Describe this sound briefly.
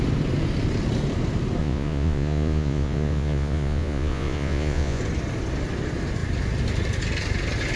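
Steady rumble of a scooter ride in dense heavy traffic.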